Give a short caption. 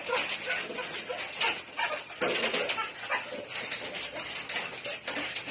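Dogs barking and whining, many short calls close together.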